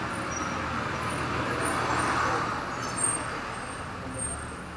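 A delivery truck passing by. Its engine and road noise swell to a peak about two to three seconds in, then fade away, with a short sharp knock about three seconds in.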